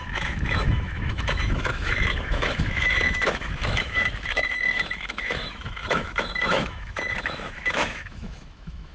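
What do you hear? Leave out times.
Axial RYFT RC rock crawler's electric motor and drivetrain giving a steady high whine that swells and eases with the throttle, with scattered knocks and clicks of the Pro-Line Black Mamba tires and chassis scrabbling over rock as it climbs.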